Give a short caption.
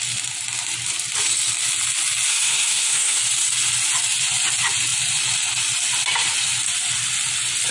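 Whole fish frying in a black grill pan, sizzling steadily with a few sharp clicks.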